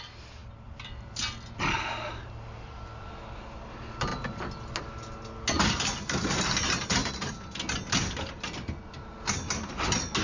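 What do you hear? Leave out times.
Wire shelving and metal rails clattering and clanking against a pickup bed full of scrap metal as they are shoved in.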